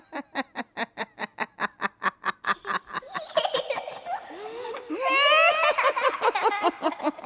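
Drawn-out laughter: a long run of rapid 'ha-ha' pulses, about four to five a second, sinking in pitch, then turning into looser, higher giggling about halfway through.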